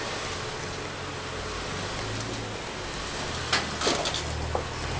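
Jeep Wrangler engine running at low revs as the four-door Jeep crawls over rock, with a few short squeaks about four seconds in.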